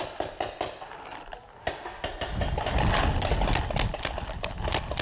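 Paintball markers firing rapid strings of sharp pops, about six a second, thinning out for a moment in the middle. A low rumble on the microphone rises under the shots about halfway through.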